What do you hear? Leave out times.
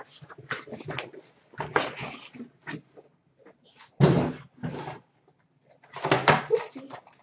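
Cardboard case being opened and shrink-wrapped hobby boxes lifted out and stacked: irregular rustling, scraping and light knocks of cardboard boxes set down on a glass counter.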